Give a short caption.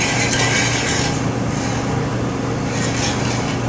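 Steady hum and rushing noise of a commercial kitchen around a lit gas range.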